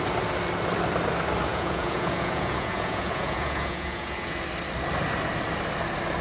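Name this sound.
wood chipper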